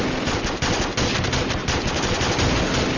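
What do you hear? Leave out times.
Sustained automatic gunfire.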